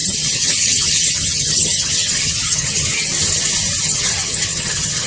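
Buttered bread frying in a hot pan: a faint, steady sizzle.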